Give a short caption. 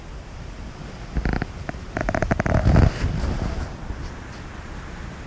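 Wind rumbling on the microphone.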